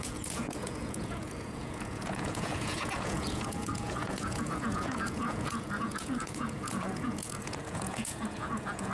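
Ducks quacking in the background, in a run of short repeated calls from about three and a half seconds in, over scattered sharp crackles and pops from a small wood fire of sticks and kindling.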